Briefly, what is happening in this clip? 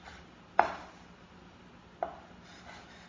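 Chef's knife slicing soft grilled piquillo peppers on a wooden cutting board: quick light taps of the blade on the board, with two louder knocks.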